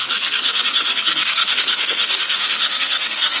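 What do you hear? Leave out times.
Sound decoder of an HO-scale DRG Class 44 steam locomotive model playing steam exhaust chuffs through its small speaker as the model pulls away.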